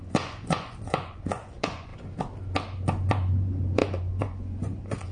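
Small kitchen knife chopping garlic on a cutting board: sharp knocks of the blade against the board, about two to three a second, as the cloves are minced fine.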